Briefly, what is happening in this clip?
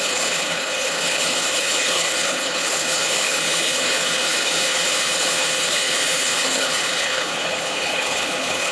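Wood lathe running while a bowl gouge cuts a spinning exotic-wood blank.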